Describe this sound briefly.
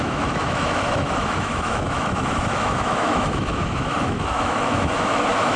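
Zürich tram running along the street, heard through an open window: a steady running noise with a constant whine, mixed with wind on the microphone.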